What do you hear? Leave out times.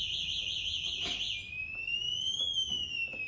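Electric scooter's anti-theft alarm going off after tampering.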